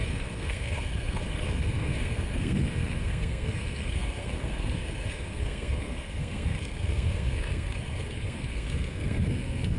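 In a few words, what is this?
wind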